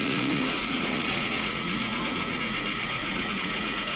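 The electric motor and gear drive of a Faller Break Dancer model fairground ride, running steadily.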